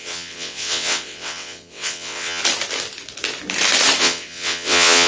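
Packaging crinkling and rustling as it is handled and opened, in irregular crackles that grow louder toward the end.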